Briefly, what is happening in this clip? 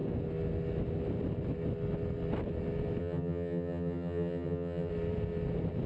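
Small motorcycle engine running at a steady cruising speed, recorded onboard with wind rushing past the microphone.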